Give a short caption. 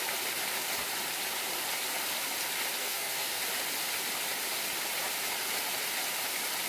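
Small waterfall pouring onto rocks close by: a steady rush of water.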